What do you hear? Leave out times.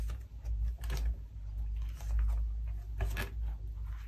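Clear plastic nine-pocket photocard sleeves in a ring binder crinkling and rustling as the pages are handled and turned, with many small clicks and taps on the plastic.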